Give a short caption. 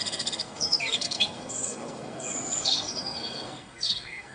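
Garden songbirds calling.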